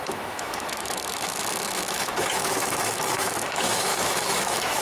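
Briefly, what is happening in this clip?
Hand-powered tadpole trike running on a tarmac path.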